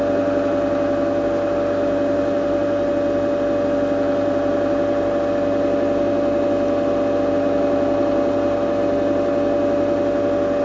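Cooling fan of a Systron Donner Model 7015 frequency counter running with a steady hum.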